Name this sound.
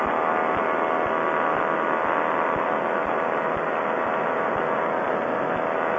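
ultralight aircraft engine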